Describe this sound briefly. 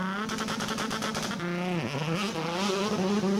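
Rally car engine running at high revs, its pitch stepping down and up as it shifts and lifts off.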